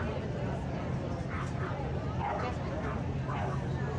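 A dog barking several times in short, sharp yips, the loudest about halfway through, over the chatter of a crowd.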